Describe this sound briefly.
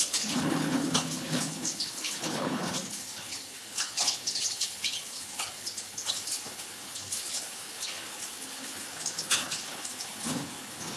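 Battered chicken pieces deep-frying in oil in a steel wok: a steady sizzle with dense irregular crackles and pops. A few sharper clicks with a short ring, from the metal spoon tapping the wok as the pieces are turned.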